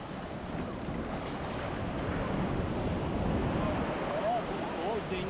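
Sea waves breaking and rushing in a steady roar of surf, swelling louder about three to four seconds in.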